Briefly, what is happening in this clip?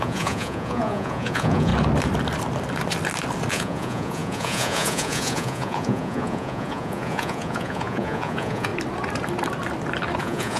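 A Cavalier King Charles Spaniel puppy chewing and crunching raw vegetables, with irregular crunches and clicks and some rustling of leaves and twigs.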